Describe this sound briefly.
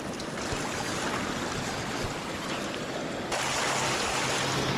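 Small waves washing against shoreline rocks, with wind on the microphone.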